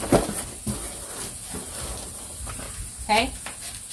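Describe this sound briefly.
Hands working loose potting soil into a plant pot and pressing it down.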